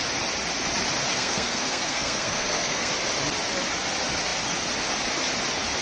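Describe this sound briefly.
Steady rushing of floodwater pouring across a road, an even noise without a break.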